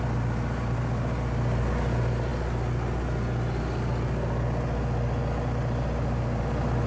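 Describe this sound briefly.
Caterpillar 3208 V8 diesel engine of a 150 kW generator set running steadily at constant speed.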